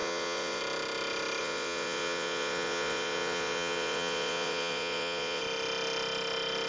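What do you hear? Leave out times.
Rotary surfacing machine's spinning cutter head running over the deck of a Ford flathead four-cylinder engine block, a steady machine whine made of several even tones.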